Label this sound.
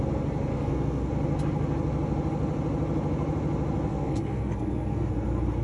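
truck engine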